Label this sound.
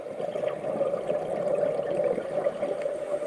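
scuba bubbles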